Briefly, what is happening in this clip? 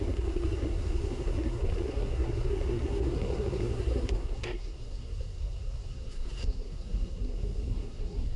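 Motorcycle engine at low speed with wind buffeting the microphone, the rush easing as the bike slows.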